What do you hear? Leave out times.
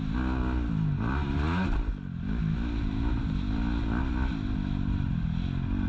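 Yamaha YZ250F four-stroke motocross bike engine, heard close up from on board, revving up and down repeatedly as the throttle is worked, with a few brief drops off the throttle.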